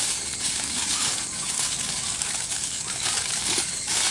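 Aluminium foil crinkling and rustling irregularly as it is folded by hand around a piece of melon.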